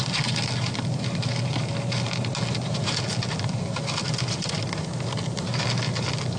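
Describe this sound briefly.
Whitetail buck eating from a feed trough close to the microphone: a quick, irregular run of small crunches and clicks as he nuzzles and chews the feed. A steady low hum runs underneath.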